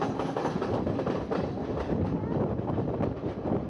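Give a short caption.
Passenger train of Sri Lanka Railways running steadily, its wheels clattering over the rail joints in a constant clickety-clack, heard loud through an open carriage window.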